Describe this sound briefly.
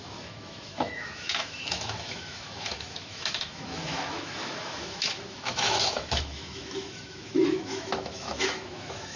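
Irregular clicks, taps and knocks of a plastic mixer grinder body and small screws being handled and fitted back together, with a few short scraping passages, during reassembly with a screwdriver.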